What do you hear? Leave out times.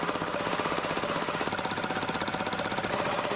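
High-pressure piston air compressor switching on and running with a fast, even pumping beat. It fails to build full pressure: it is leaking at a fitting, and the check valves are suspected.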